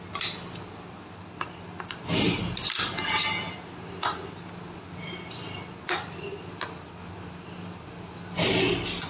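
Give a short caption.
Coloured plastic stick-lids being picked up and pressed onto the cups of a plastic popsicle mould: light, irregular plastic clicks and short clattering rattles as the pieces are handled and snapped into place.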